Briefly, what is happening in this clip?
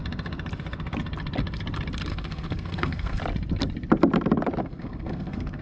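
Wind and lapping water around a small plastic sit-on-top kayak.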